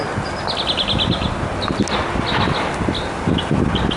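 Small dogs scuffling on loose gravel during play, their paws crunching and scraping in scattered short knocks. A bird gives a quick high trill about a second in.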